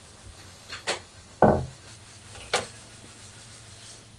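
Wooden countertop hatch lids being lifted open and set down: three short wooden knocks, the middle one, a little under two seconds in, a louder dull thump.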